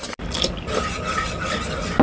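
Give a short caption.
Wire whisk stirring crêpe batter in a saucepan, working in freshly added flour, its tines scraping and clicking against the pan.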